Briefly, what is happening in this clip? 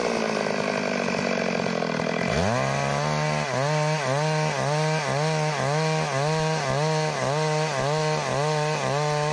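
Stihl MS 382 two-stroke chainsaw ripping lengthwise through a timber beam.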